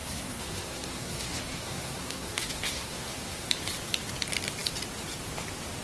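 Origami paper being folded by hand: faint rustling, with a scatter of small crinkles and ticks from about halfway through as a reverse fold is worked into the paper.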